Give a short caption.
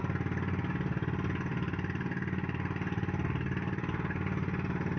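Engine of a motorized outrigger boat (bangka) running steadily at cruising speed, over a steady hiss of water and wind.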